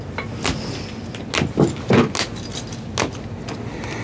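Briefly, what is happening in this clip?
Sleeved trading cards being flipped through one by one in the hand. Each card slides off the stack with a short, sharp plastic click, about ten at uneven intervals.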